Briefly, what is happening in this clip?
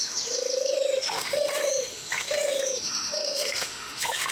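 Several wild birds chirping and trilling.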